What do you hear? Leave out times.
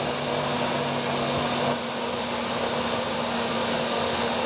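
Countertop blender running, puréeing cooked pumpkin into a smooth cream. The motor holds one steady pitch.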